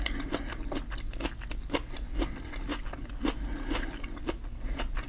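A person chewing a mouthful of hibachi food, with a steady run of short wet clicks about three times a second.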